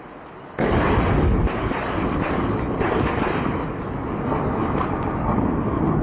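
Close lightning strike: a sudden, very loud thunderclap about half a second in, followed by continuous heavy rumbling that stays loud over the rain.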